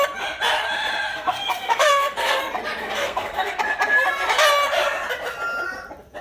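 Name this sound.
rooster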